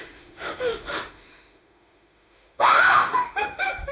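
A girl's voice without words: a couple of breathy gasps, a second of near silence, then a sudden loud, high-pitched shriek about three seconds in that trails off.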